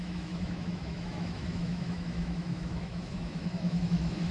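Engines of a large cabin cruiser running at speed, a steady drone with an uneven low rumble beneath it.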